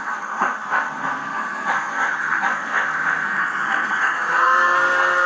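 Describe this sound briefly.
Sound decoder of a Bachmann HO scale ALCO steam locomotive, played through its small onboard speaker. It gives a regular run of steam chuffs while the model moves wagons.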